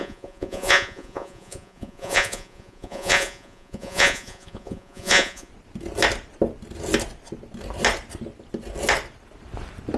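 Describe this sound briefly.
Kitchen knife slicing carrots into rounds on a wooden chopping board.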